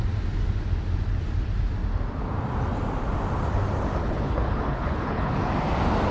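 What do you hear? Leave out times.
Mack semi trucks driving past with diesel engines running and tyre noise from the road, among other traffic.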